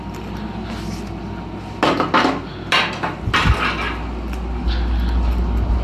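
A few sharp clattering knocks of hard objects, three in quick succession about two seconds in, then a softer low thump, over a low steady hum.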